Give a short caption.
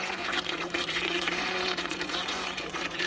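Remote-control bait boat's electric motor humming steadily, with its propeller churning water, as it tows a small fishing net out across the lake; the sound slowly grows fainter as the boat moves away.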